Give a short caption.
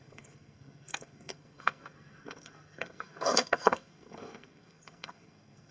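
Small clicks and taps of LED bulb parts being handled and fitted together, plastic housing, driver board and metal cap.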